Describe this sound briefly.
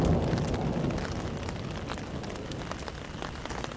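Steady rain falling.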